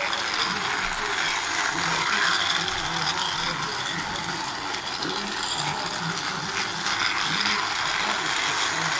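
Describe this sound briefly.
Battery-powered toy train's small motor and gears running steadily as it circles a plastic track.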